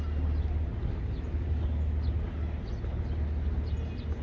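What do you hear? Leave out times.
Outdoor ambience: a steady low rumble with faint, short high chirps scattered throughout.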